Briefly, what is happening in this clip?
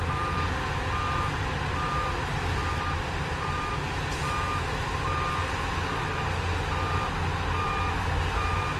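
Heavy diesel earthmoving machines running with a steady low rumble.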